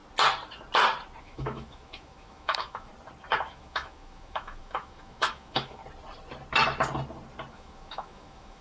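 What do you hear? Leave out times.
Irregular sharp plastic clicks and taps as the parts of a Samsung B2100 phone's case are handled and snapped together.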